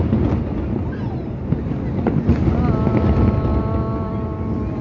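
Distant fireworks going off, with sharp pops and cracks over a steady low rumble of city noise and wind on the microphone. About three seconds in, a held pitched tone sounds for about two seconds.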